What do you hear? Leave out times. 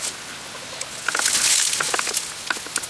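Dry nettle stalks and straw crackling and snapping in quick, loud bursts as a wire-mesh potato tower is pulled apart.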